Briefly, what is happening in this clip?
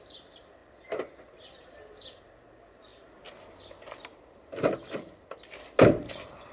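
Renault Mégane III door-lock actuators clunking, worked by a phone remote.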